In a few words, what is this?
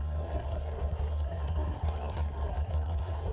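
wind noise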